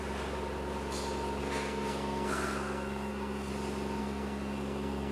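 A loud, steady low hum made of several unchanging tones, with a few short breathy hisses over it.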